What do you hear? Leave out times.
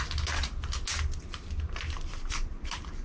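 A small packet of screen protectors being picked open by hand: a string of irregular light crinkles and clicks of thin plastic and paper packaging.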